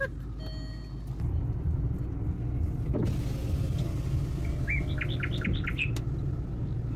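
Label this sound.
car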